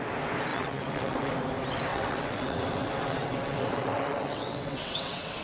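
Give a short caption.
Parrot AR.Drone quadcopter in flight: its electric rotors whine steadily, the pitch slowly rising and falling as it is steered about.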